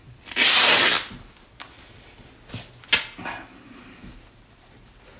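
A piece of scrap fabric ripped by hand: one short, loud tearing rip about half a second in, followed by a couple of faint light clicks and rustles.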